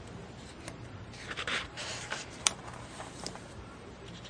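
Stiff paper and card of a photo-book album rustling as it is handled and a heavy page is turned, with one sharp tap about two and a half seconds in.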